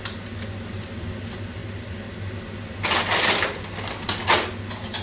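Plastic packet crinkling in short rustles about three seconds in and again near the end, over a steady low hum.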